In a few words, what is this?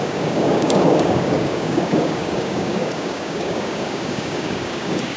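thunder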